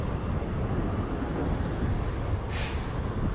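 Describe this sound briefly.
Snowplow dump truck passing close by: a loud, steady truck noise that builds and holds for much of the time.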